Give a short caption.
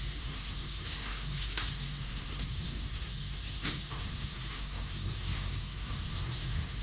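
Okra pieces shallow-frying in hot oil: a steady sizzle with many scattered crackles and pops. Now and then a spatula moves the pieces in the pan.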